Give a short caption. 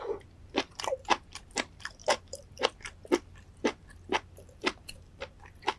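Close-up crunchy chewing of raw spoon worm (gaebul) sashimi.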